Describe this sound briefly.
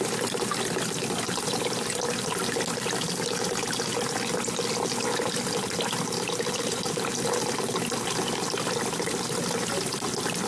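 Water running off a rain chain and splashing steadily into a water-filled barrel, a continuous patter of small splashes.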